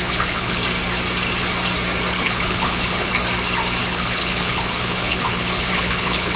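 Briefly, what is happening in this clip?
Steady hiss of running water, with a faint low hum underneath and a few light ticks of plastic being handled.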